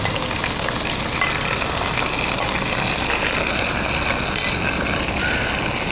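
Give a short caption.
Thinly sliced beef sizzling steadily in hot oil with bruised lemongrass in a frying pan, just after it has gone in. Occasional clicks of a wooden spatula against the pan.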